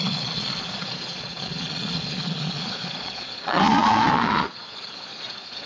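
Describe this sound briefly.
Alligator growling with a low, rumbling sound.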